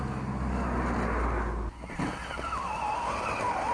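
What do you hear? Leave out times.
Electric motor and gear drive of an MST CMX scale RC crawler whining, rising and falling in pitch with the throttle as it climbs through snow, with a steady low hum beneath and a few sharp clicks.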